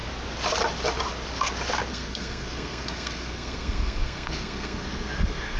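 Rummaging through painting supplies to find a brush: light clicks and clatter of small objects being moved about. There is a quick cluster of clicks about a second in, a few scattered knocks after it and a soft thump near the end.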